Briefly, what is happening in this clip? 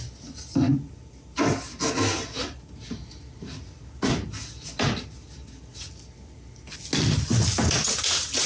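Compressed-air tool on a shop air hose going off in short sharp bursts of hissing air.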